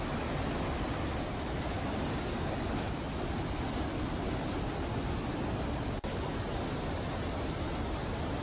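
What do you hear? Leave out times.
Sogi Falls in flood, swollen by heavy rain: a loud, steady rush of water pouring over the rocks and through the rapids.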